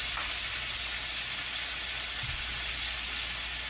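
Food frying in a pan on the stove, a steady sizzle.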